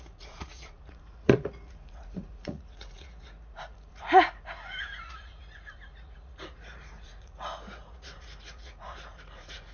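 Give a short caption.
A woman coughing into her hands while eating.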